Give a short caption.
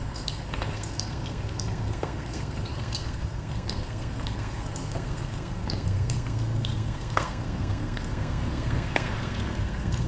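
Egg-coated potato fritters (perkedel) frying in hot oil in a pan: a faint sizzle with many scattered small crackles and pops, over a low steady hum.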